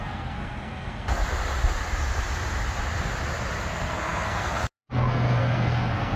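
Freeway traffic running on rain-soaked lanes: a steady wash of tyre and spray noise from passing cars. The sound cuts out for a split second about five seconds in and comes back with a low steady hum for about a second.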